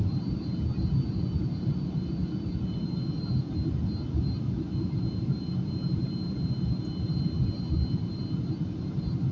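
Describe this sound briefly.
Steady low rumble of engine and airflow noise inside an airliner cabin on its landing approach, with a faint steady high-pitched whine above it.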